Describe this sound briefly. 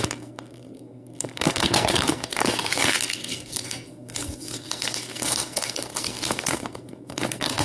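A Kinder Surprise egg being opened by hand.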